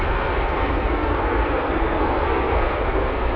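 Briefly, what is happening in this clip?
Boeing 757-200 freighter's jet engines on landing.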